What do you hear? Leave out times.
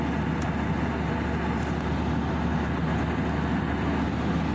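Steady cabin noise of an Airbus airliner in flight, the low drone of its jet engines and rushing air heard from a window seat over the wing.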